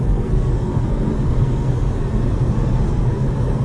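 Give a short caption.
In-cabin road and engine noise of a Jeep Compass 1.5 e-Hybrid (1.5 GSE mild-hybrid engine, dual-clutch gearbox) cruising at highway speed: a steady low rumble of tyres and engine.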